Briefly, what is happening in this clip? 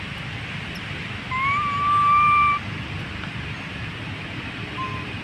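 Baby long-tailed macaque whining.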